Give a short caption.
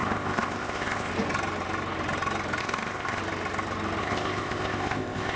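Farm tractor's diesel engine running steadily as the tractor drives along, heard from on board close to the engine.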